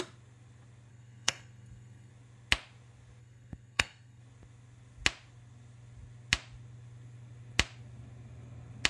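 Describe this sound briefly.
Gallagher M4000 electric fence energizer (220–240 V, 37 stored joules) pulsing into a jumper wire shorted across its output terminals.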